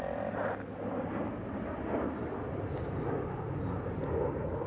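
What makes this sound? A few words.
jet aircraft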